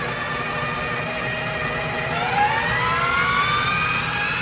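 Electric food processor running, its blade chopping beef and vegetables into dog food. The steady motor whine rises in pitch over the second half and cuts off at the end.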